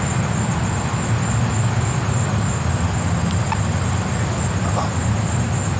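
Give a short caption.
Crickets trilling steadily in a high, continuous pitch, over a constant low rumble.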